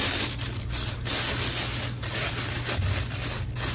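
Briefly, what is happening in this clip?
Clear plastic packaging bag crinkling and rustling as it is handled and pulled off a microphone stand, in irregular crackly bursts.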